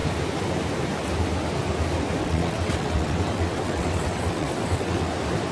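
Shallow rocky forest stream running over stones: a steady rush of water.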